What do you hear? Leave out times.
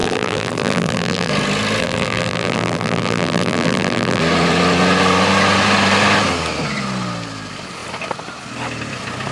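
A Suzuki Samurai's engine driving in circles on snow, revving up and down. The revs drop sharply and climb back again several times.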